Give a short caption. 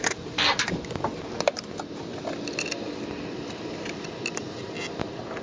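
Hands working in a truck's engine bay: a stream of quick clicks, taps and light rattles from handling parts, a plastic funnel and a fluid bottle, over a steady low background noise.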